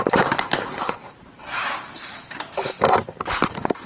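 Socket ratchet clicking in short irregular bursts, with metal clinks of the tool against the engine, as the engine mounting bolts are tightened on a motorcycle frame.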